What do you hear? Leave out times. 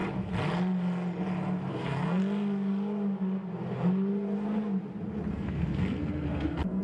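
Off-road race buggy engines revving up and dropping back again and again as the cars pick their way through a rocky wash.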